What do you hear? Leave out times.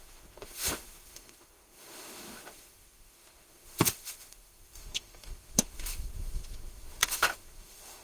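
Boots shuffling on dry leaves and rocky ground and the rustle of a backpack being taken off and set down, with several sharp clicks and knocks of its buckles and gear.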